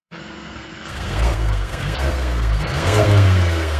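Mercedes-Benz A220's turbocharged four-cylinder engine and exhaust revving, the sound coming in about a second in after a brief silence. The revs rise and fall, with the loudest rev near three seconds in.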